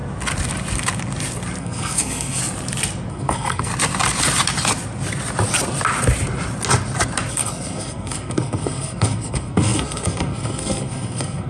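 Handling of a plastic model kit's contents: the clear plastic bag around the sprues crinkling, and the cardboard box and paper sheets scraping and tapping on a cutting mat, in irregular rustles and small knocks.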